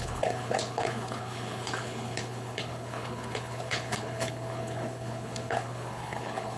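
Scattered sharp clicks and light taps of a container and utensils being handled over a metal cooking pot, over a steady low hum.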